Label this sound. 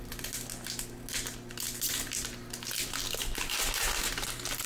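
card pack wrapper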